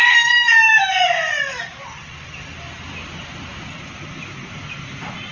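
A rooster crowing once: one long call that ends about one and a half seconds in with a falling pitch. A steady low hum follows.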